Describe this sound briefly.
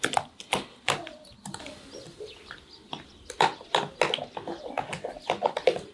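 Metal spoon clinking against a glass bowl while stirring, in quick runs of sharp clicks.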